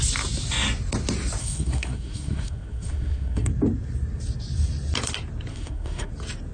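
Small clicks, taps and rustles of an iPhone 12 Pro being handled and pressed into a repair clamping fixture, with a sharp double click about five seconds in. A low steady hum runs underneath.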